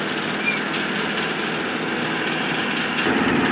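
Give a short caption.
Asphalt paving machinery, an asphalt paver and a ride-on road roller, running steadily, heard in several short clips.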